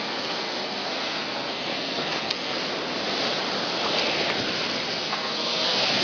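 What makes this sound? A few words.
ocean waves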